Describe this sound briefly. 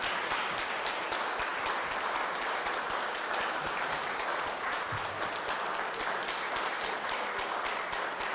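Audience applauding: many hands clapping together, breaking out suddenly and holding steady.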